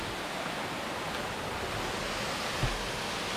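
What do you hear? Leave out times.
Gibbs Falls, a mountain-brook waterfall, rushing steadily.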